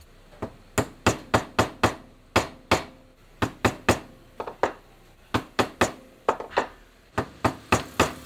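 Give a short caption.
A chisel being struck in rapid runs of sharp blows, chopping square mortises into a wooden board.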